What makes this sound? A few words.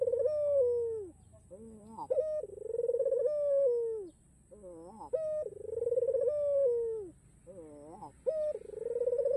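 dove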